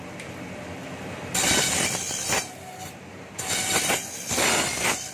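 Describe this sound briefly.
Satay-skewer slicer and planer machine running while bamboo strips are fed through its rollers and cutters: an irregular rasping and rattling as the blades shave the bamboo.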